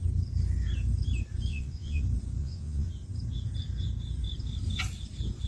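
Birds calling: a few short falling chirps, then a quick run of repeated high notes at about three a second, over a low rumble. A single sharp click about four and a half seconds in.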